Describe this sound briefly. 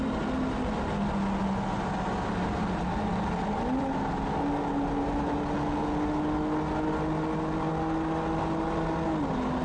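Race car engine heard from inside the car at racing speed, its pitch climbing slowly as it pulls through each gear.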